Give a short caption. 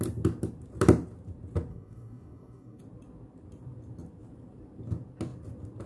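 Small screwdriver turning in the screw terminal of a TPA3118 amplifier board to clamp a wire.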